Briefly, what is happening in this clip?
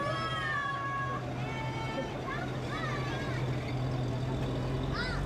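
Engine of a WWII US Army six-wheel cargo truck running steadily at low speed as it rolls past, a low even hum, with high-pitched children's and crowd voices over it.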